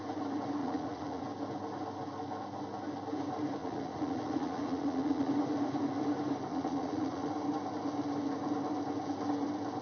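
Boxford lathe running steadily under power, its spindle and drive giving an even mechanical hum with a steady tone.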